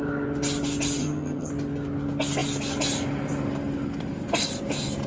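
Short hissy bursts coming in quick irregular clusters from someone shadowboxing on concrete, over a steady low mechanical hum.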